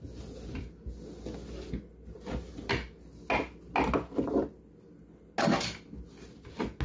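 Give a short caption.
A sponge wiping and rubbing across the bottom of a kitchen drawer in irregular strokes, with a couple of sharper knocks along the way.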